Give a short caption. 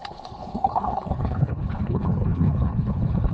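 Scuba diver breathing through a regulator, heard underwater through the GoPro housing.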